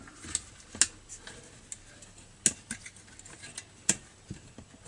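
Scattered light clicks and taps of small metal and plastic parts being handled as a throttle cable is hooked onto a trimmer carburetor, with the sharpest clicks about one, two and a half and four seconds in.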